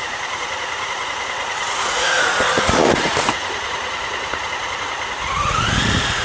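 Honda Africa Twin CRF1000L's parallel-twin engine running in slow city traffic as the bike creeps forward. There is a brief loud noise about three seconds in, and near the end the engine pitch rises and falls as it pulls ahead.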